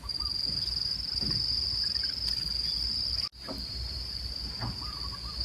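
Steady high-pitched drone of insects, with a faint short chirping call twice.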